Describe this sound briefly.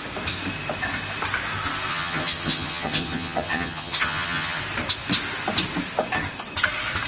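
Automatic oil seal spring loading machine running: a dense, irregular clatter of small metallic clicks and ticks over a faint low steady hum.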